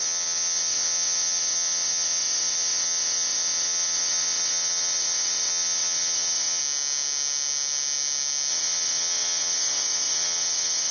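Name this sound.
TIG welding arc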